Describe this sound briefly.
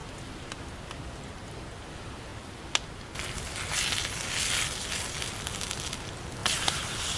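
Goat meat frying on a fire-heated stone slab.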